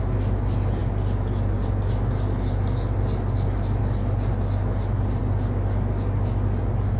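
Trading cards being thumbed through one at a time in the hands, each card sliding off the stack with a soft swish, about three or four a second, over a steady low hum.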